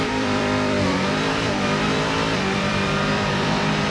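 Chevrolet Camaro ZL1's supercharged V8 held at high revs during a burnout, loud and steady, its pitch shifting in small steps a couple of times.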